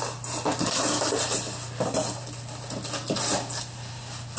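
Cardboard box and packaging being handled as a switch power supply is taken out: scattered small scuffs and rustles, then a sudden loud rustle near the end.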